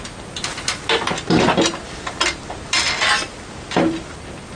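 A stiffening bar is fitted into the extruded metal profiles of a projection-screen frame and its end screws are turned by hand, making metal-on-metal clinks and clatters. Five or six separate clicks come at irregular intervals, the loudest about one and a half seconds in.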